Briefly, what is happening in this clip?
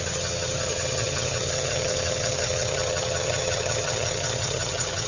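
BMW N55 3.0-litre turbocharged straight-six running steadily at idle, carrying an abnormal noise that the owner cannot identify and is asking others to diagnose.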